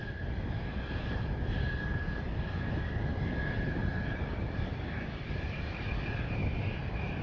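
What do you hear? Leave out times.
Mitsubishi F-2 fighter's General Electric F110 turbofan running at taxi power: a steady high jet whine over a low rumble.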